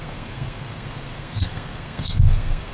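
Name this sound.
computer mouse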